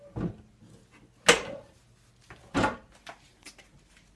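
Wooden kitchen cabinet door knocked open and shut by a toddler's hands: three knocks about a second apart, the middle one the loudest, then a few light taps.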